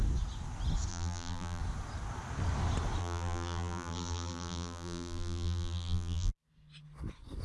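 Outdoor riverside ambience: a steady rushing noise with a heavy low rumble, and small birds chirping, mostly around the middle. It cuts off abruptly near the end.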